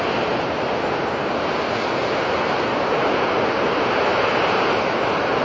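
Ocean surf breaking and washing over rocks: a steady rush of water that swells a little about halfway through.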